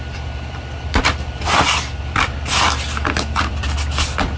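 Laser-cut wooden tray pieces being handled and slotted together on a cutting mat: several light clicks and knocks with soft scraping in between.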